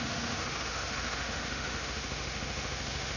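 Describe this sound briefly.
Engine-driven circular saw of a portable sawmill ripping a log of weru wood lengthwise, the engine running steadily under load.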